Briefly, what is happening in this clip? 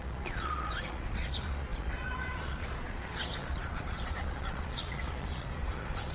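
Small dogs (pugs and a Boston terrier) playing.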